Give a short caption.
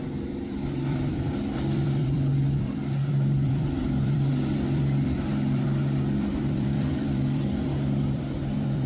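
Motorboat engines running across several short cut-together clips.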